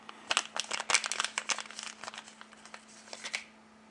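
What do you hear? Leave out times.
Small clicks, taps and scrapes of a repair tool and fingers handling the parts of an opened Sony Xperia XZ1 phone as its charging port is lifted out.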